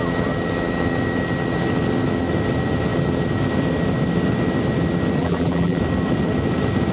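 Light turbine helicopter in flight, its engine and rotor running steadily, with a thin high whine over the rotor's low drone.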